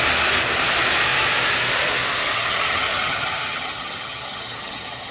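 Potassium nitrate and sugar mixture packed into a smoke alarm burning with a loud, steady hiss. The hiss fades from about three and a half seconds in as the fierce burn dies down.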